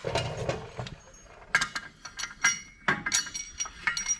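Metal clinks and short ringing taps from a Can-Am Maverick X3's CVT clutch as the drive belt is worked onto the clutch sheaves by hand. After a duller scuff at the start, several separate clinks follow, the loudest a little under two seconds in and again around three seconds in.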